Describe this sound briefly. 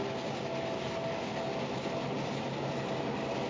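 Wood pellet production line machinery running together: a loud, steady industrial din with a constant hum over dense mechanical noise.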